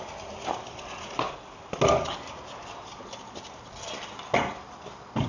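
Stunt scooter on concrete: wheels rolling with a handful of sharp clacks of the deck and wheels striking the ground, the loudest about two seconds in and another about four and a half seconds in.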